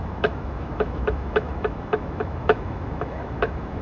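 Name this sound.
tapping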